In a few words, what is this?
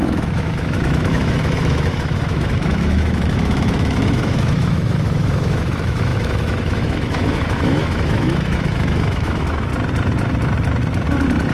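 motorcycle engine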